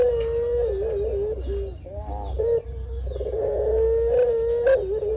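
Ringneck dove (puter) cooing the long drawn-out 'ngelik' call. A long, steady held coo ends in a wavering trill, then come a few short rising-and-falling coos and a second long held coo, over a low steady hum.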